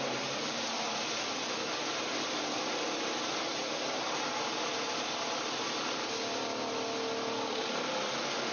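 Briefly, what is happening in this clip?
Large wood chipper running under load, chipping logs: a loud, steady engine drone mixed with the grinding noise of wood being cut.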